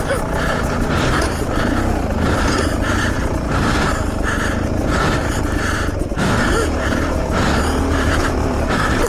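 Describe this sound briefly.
Beta 300 RR two-stroke dirt-bike engine running under the rider over rough, rocky trail, with clatter of the bike over rocks.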